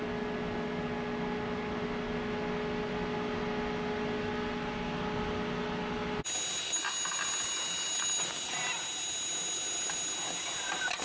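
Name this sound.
angle grinder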